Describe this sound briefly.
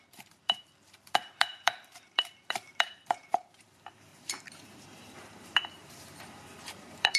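Stone pestle pounding in a granite mortar, grinding herbs and spices into a paste.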